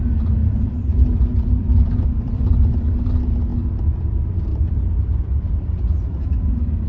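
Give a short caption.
Scania K230UB single-deck bus under way, heard from inside the saloon. Its diesel engine and ZF automatic gearbox run steadily, the pitch stepping up and down as the bus changes speed.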